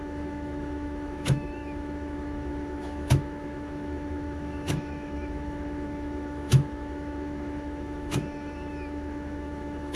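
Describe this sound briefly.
LG direct-drive front-loading washing machine tumbling a wash load: a steady motor hum.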